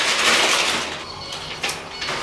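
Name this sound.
paper bag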